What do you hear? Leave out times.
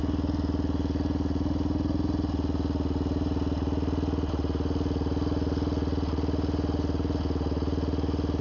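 Yamaha Raptor 700R's single-cylinder four-stroke engine, fitted with a full CT Racing aftermarket exhaust, idling steadily.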